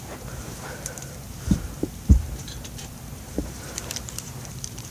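A few soft, dull thumps and faint clicks of handling close to the microphone, over a quiet background; the loudest thump comes a little past two seconds in.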